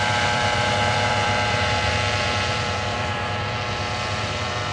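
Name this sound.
paramotor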